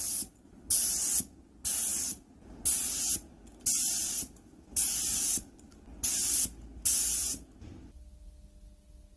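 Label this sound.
spray can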